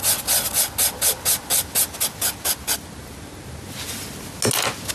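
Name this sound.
charcoal on paper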